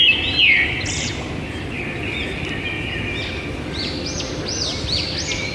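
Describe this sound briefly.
Songbirds singing.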